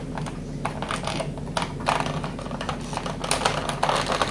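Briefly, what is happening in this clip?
Cardboard 3D puzzle pieces being handled and pressed into place on the model: irregular soft clicks, taps and scratches of card against card.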